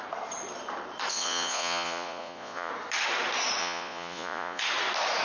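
Table tennis rally: the ball clicks off the bats and the table in quick succession, with three louder strikes about a second and a half to two seconds apart that echo in the hall, from topspin and smash strokes played against chopped returns.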